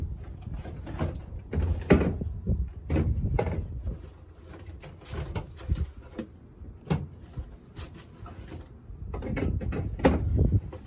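Cans and plastic bottles knocking and clattering against the shelves of an open refrigerator as they are stacked inside, in irregular clunks and rattles.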